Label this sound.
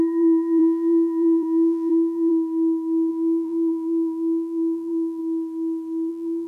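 singing bowl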